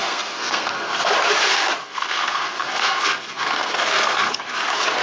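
Bunches of leafy mustard greens plunged and shaken in a stone water trough, splashing in repeated bursts about a second long.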